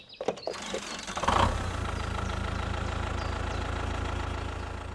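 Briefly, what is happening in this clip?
A series of sharp clicks.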